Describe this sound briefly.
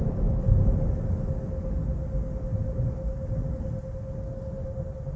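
Low rumble of thunder slowly dying away, under a steady 528 Hz pure tone.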